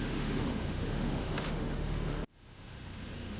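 Off-road vehicle engine running steadily while driving over snow, with wind on the microphone. About two-thirds of the way through, the sound cuts out abruptly and fades back in.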